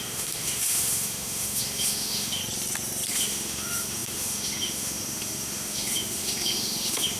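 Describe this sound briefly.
Rural outdoor ambience.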